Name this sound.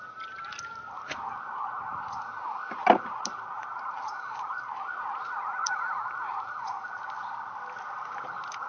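siren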